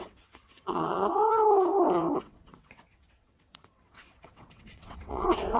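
Orange kitten giving a drawn-out growling yowl, rising and then falling in pitch, about half a second in, and a shorter wavering one near the end. It is guarding its food bowl from a hand reaching toward it.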